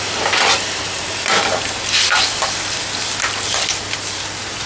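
Thin gravy of browning, water and soy sauce sizzling and bubbling around fried snapper in a hot pan, a steady hiss broken by a handful of short, louder sputters as a spoon stirs it.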